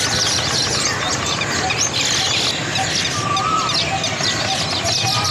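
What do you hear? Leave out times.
Busy chorus of wild birds.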